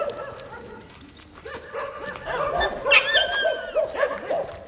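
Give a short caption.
Many dogs in shelter pens barking, yelping and howling together.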